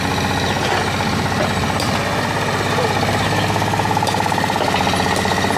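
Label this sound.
excavator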